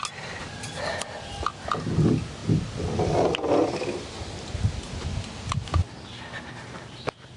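A caulk gun being worked on exterior trim: scattered sharp clicks from its trigger, with low thuds and handling rumble, loudest in the middle.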